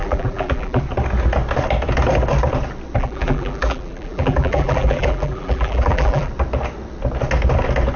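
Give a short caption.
Typing on a computer keyboard: irregular runs of key clicks, broken by short pauses.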